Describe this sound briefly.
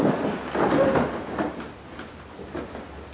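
Plastic car bumper cover and its push clips being fitted by hand: scattered knocks and clicks as the panel is worked and clips are pressed into place.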